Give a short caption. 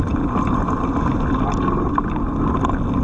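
Tree branches and twigs picked up through a contact microphone wedged between them in the wind: many small ticks and rattles of twigs, over a low rumble of wind hitting the mic.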